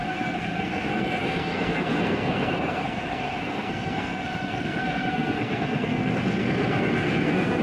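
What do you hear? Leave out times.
Freight cars of a mixed freight train rolling past close by.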